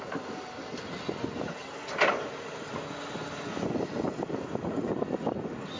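Doosan DX225LCA crawler excavator's diesel engine running steadily as the machine lowers its boom and digs its bucket into sand. There is one brief, sharp louder sound about one and a half seconds in.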